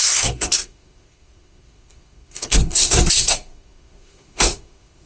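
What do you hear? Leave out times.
1940 Royal Signet manual typewriter being typed on.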